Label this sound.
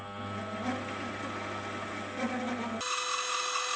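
lathe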